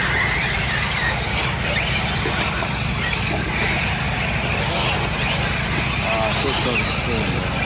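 Electric off-road RC buggies running on a dirt track, a steady mix of motor whine and tyre noise with a few short rising whines as cars accelerate.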